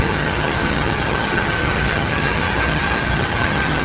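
Oxy-propylene cutting torch burning its preheat flame: a steady hissing rush with a faint high whistle running through it.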